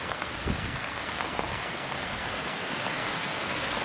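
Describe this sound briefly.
Storm surf breaking and washing against a concrete tetrapod breakwater.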